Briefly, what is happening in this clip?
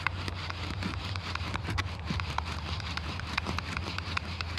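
Bow drill being worked: a spindle spun back and forth by a rib-bone bow's cord, grinding in the burned-in socket of the fireboard with a steady rubbing and many small irregular clicks. It is the friction stage that heats the wood and builds hot carbon dust for an ember.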